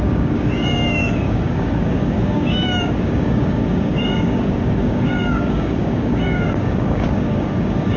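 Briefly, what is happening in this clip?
Domestic cat meowing repeatedly.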